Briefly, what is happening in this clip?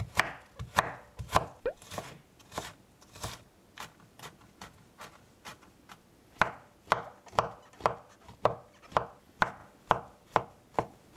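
Kitchen knife chopping a carrot on a wooden cutting board.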